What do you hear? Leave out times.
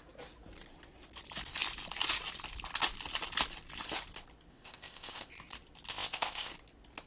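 Card pack wrapper being torn open and crinkled in repeated bursts.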